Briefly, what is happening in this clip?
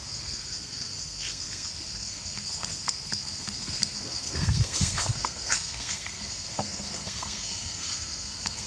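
Steady high-pitched chorus of insects, finely pulsing.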